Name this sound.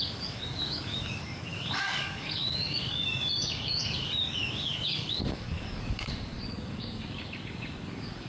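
birds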